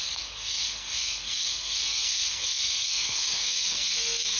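Night insects buzzing in a high chorus that pulses evenly, about three swells a second.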